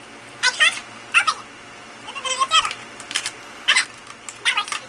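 Plastic razor packaging being pried and pulled open by hand: a string of short squeaks and crackles.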